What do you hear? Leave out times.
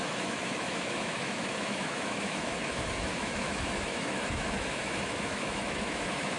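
Mountain stream sliding over rock ledges and a small two-tier cascade into a pool: a steady, even rush of running water.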